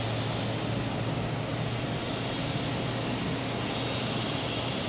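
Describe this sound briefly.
Twin jet engines of an Airbus A330 airliner running at low power as it rolls out and turns off the runway after landing: a steady jet rumble and rush.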